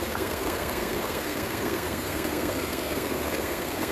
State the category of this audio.
Soundscapes > Nature